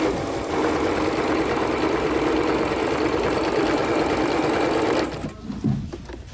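Jaguar CD-2203MP computerized sewing machine running steadily as it stitches a decorative pattern, stopping about five seconds in. A single sharp click follows about half a second later.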